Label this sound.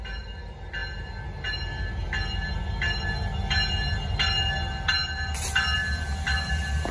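train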